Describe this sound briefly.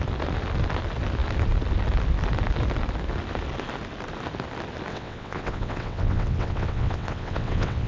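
Heavy rain pouring down, a dense pattering of drops. A low rumble swells and fades several times underneath.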